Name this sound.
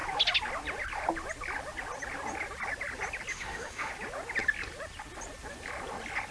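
mongoose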